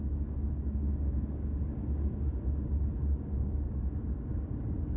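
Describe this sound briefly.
Steady low rumble of road and engine noise inside a moving car's cabin at highway speed.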